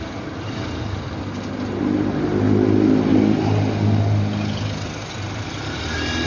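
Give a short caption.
Motorcycle engine running while riding along a wet street, with road and wind noise.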